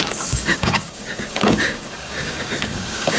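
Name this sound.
breathing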